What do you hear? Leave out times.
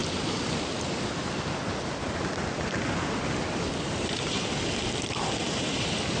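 Steady wind noise rumbling on the microphone, with a few faint ticks.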